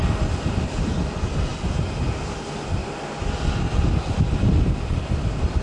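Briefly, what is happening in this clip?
Airbus A350-900's Rolls-Royce Trent XWB jet engines running at taxi power, a steady distant whine and hum as the airliner taxis. Wind on the microphone adds a gusty low rumble that rises and falls.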